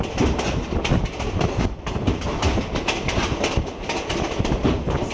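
A passenger train carriage rolling along at speed: a steady rumble and rattle, with quick, irregular clicks and knocks from the wheels running over the track.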